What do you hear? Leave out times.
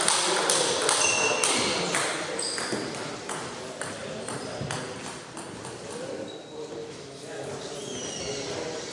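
Table tennis ball clicking off bats and bouncing on the table in rallies, a string of short sharp pings, over a steady murmur of voices in the hall.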